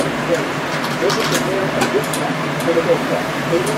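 A few faint, scattered computer keyboard and mouse clicks over a low murmur of voices in the room.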